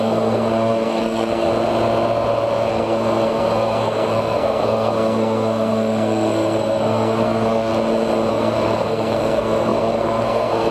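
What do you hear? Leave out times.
Electric motor and propeller of a HobbyZone Super Cub RC plane, heard from a camera on the plane, running steadily in flight: a buzzing hum at a near-constant pitch.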